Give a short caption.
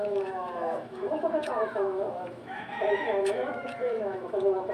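A rooster crowing, with long drawn-out calls.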